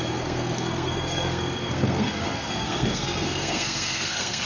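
Diesel engine of a Caterpillar wheel loader running steadily under load as its bucket pushes into a shop's concrete roof.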